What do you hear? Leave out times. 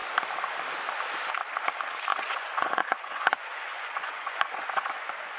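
Shallow river flowing over a stony riffle.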